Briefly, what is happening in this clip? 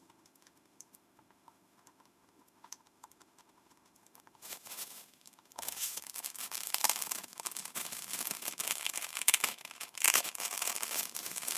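Close-up eating sounds: soft crunching and chewing as a crusty black baguette with a cheese filling is eaten.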